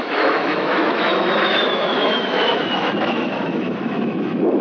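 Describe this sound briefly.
A US Air Force A-10 Thunderbolt II's twin TF34 turbofan engines heard in flight: loud, steady jet noise with a high whine that slides down in pitch as the jet passes by.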